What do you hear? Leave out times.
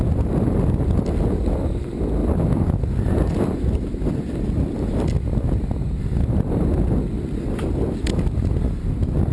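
Mountain bike riding a dirt singletrack: wind buffeting the camera microphone with the rattle and clatter of the bike over the trail.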